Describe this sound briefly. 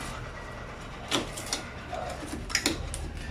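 Gloved hands handling a washing machine's wiring harness: scattered clicks, taps and rubbing of wires and plastic parts.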